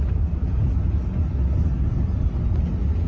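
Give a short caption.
Steady low rumble of road and engine noise heard inside a moving vehicle at highway speed.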